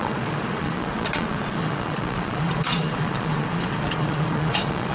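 A few short, sharp metallic clicks and clinks as the chrome fuel-tank console is handled and brought over the tank, the loudest about three seconds in, over a low steady hum.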